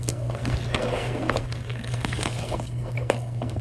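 Close-miked biting into a Burger King Whopper Jr. and chewing it: soft, wet mouth sounds with scattered small clicks.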